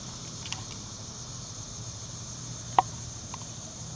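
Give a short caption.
Rustling of tall grass and handling noise at a pond's edge, over a steady faint background hum and hiss.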